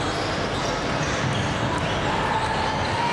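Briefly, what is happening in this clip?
Basketball game noise on an indoor court: a ball bouncing over a steady din of players' and spectators' voices.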